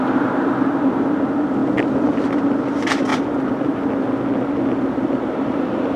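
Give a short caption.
Steady road and engine noise of a moving car heard from inside the cabin, with a low, even hum.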